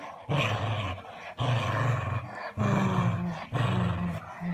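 Cocker spaniel play-growling while tugging at a rope toy: five low growls of about a second each, with short breaks between them.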